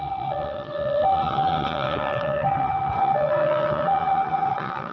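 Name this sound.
crossing alarm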